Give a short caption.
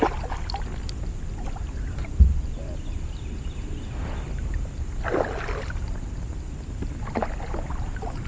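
A hooked bass splashing at the water's surface in several short bursts as it is fought in beside a kayak, over a steady low rumble.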